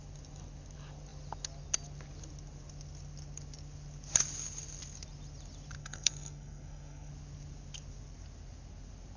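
Several sharp clicks and knocks over a steady low hum; the loudest comes about halfway through and is followed by a brief rustle.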